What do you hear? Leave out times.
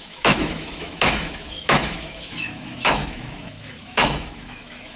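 A blacksmith's hand hammer forging a red-hot billhook blade on a small anvil.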